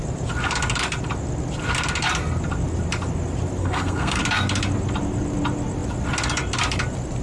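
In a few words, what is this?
mechanism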